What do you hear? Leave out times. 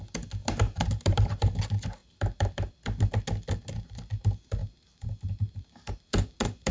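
Runs of quick, light clicks and taps, like typing on a computer keyboard, broken by short pauses.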